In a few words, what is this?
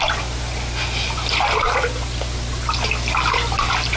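bathwater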